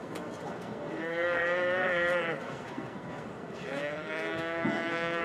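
A calf bawling twice: a long call just over half a second in, then a longer one from about three and a half seconds in. A short sharp knock sounds during the second call.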